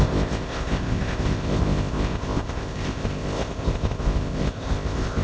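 Steady rumble and hiss of a car driving on a rain-soaked highway, heard from inside the cabin: tyres on wet pavement, with wind and rain against the vehicle.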